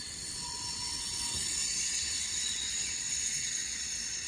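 Freight cars of a long train rolling past, their steel wheels squealing against the rail in several steady high-pitched tones over a low rumble.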